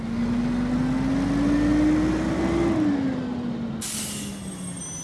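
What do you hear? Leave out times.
Mack LE garbage truck's diesel engine slowing, pulling forward and slowing again, with two sharp air-brake hisses, the first with a high squeal.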